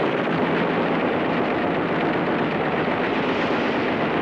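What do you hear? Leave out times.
Anti-aircraft gunfire and explosions.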